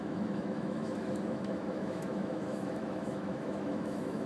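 Steady background ambience of an indoor animal house: an even low hum with faint, indistinct voices in the background.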